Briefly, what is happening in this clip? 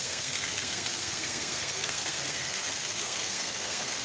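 Steady rain falling on a gravel yard and puddle, with a thin stream of runoff pouring from above and splashing into the puddle.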